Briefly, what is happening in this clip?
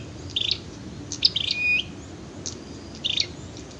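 Prenjak (prinia) calling persistently.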